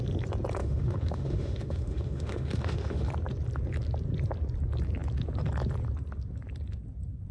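A hand squishing and mixing soft, wet ingredients in an aluminium pot, with many small crackles and clicks over a low rumble. The sound drops away about six and a half seconds in.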